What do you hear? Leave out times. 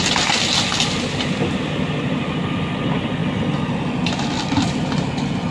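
JCB 3DX backhoe loader's diesel engine running steadily while its arm pushes a tree over.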